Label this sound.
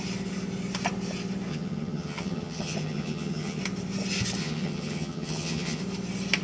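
book pages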